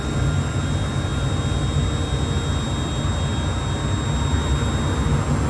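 Stepper motors of a Langmuir Systems Crossfire Pro CNC plasma table driving the torch gantry along a straight line in a dry run, with the torch not firing: a steady, thin high whine over a steady low hum.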